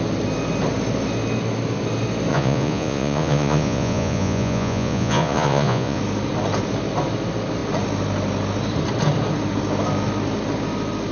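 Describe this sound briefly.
JCB 3CX backhoe loader's diesel engine running steadily while the backhoe breaks down a concrete wall.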